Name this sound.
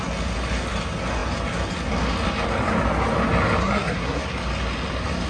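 gas torch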